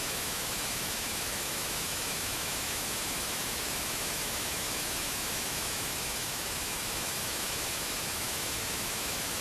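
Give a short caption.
Loud, steady static hiss like white noise, strongest in the high end and unchanging. It is the sound of corrupted, garbled data in the recording.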